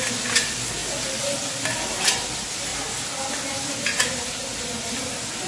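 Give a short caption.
Steady sizzle of grated onion masala frying in oil in a kadhai, with a few sharp clicks of a kitchen knife striking a steel plate as it cuts through a block of paneer.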